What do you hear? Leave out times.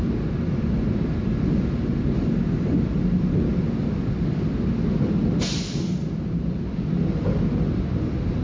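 Seoul Subway Line 4 electric train heard from inside the car while running: a steady rumble of wheels on rails.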